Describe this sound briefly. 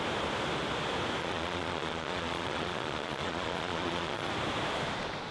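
Water rushing through a dam's open spillway gates into the tailwater: a steady, loud rushing noise.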